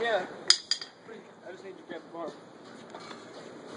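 Two sharp metallic clinks less than a second apart, the first one ringing: steel suspension parts knocking together as a steering knuckle comes off a car.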